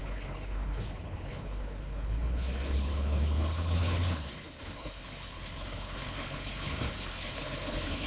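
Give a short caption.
Iveco side-loading garbage truck's diesel engine pulling up, revving and dropping back several times as it slows and stops, with a hiss that fits its air brakes.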